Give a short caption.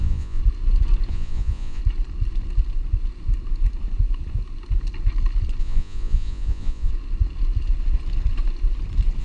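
A mountain bike riding over a dirt and grass track: a steady low rumble of tyres and wind on the microphone, with a few sharp clicks and knocks from the bike.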